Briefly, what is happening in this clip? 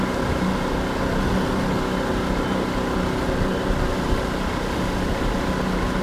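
Outboard motor running steadily at trolling speed, with wind and the rushing of the boat's wake. A thin, steady beep runs under it from a faulty low-oil alarm.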